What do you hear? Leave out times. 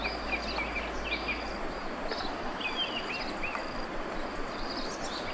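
An insect chirps steadily in an evenly repeated high pulse.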